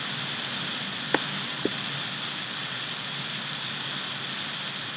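Steady hiss of recording background noise, with two short mouse clicks about one and a half seconds in, half a second apart.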